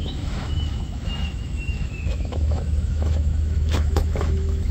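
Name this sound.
birds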